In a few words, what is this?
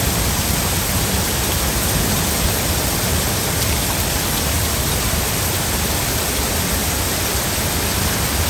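rain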